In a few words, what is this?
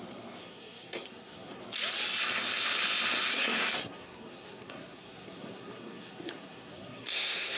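cordless screwdriver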